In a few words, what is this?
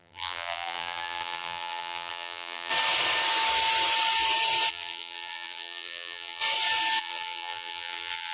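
paint sprayer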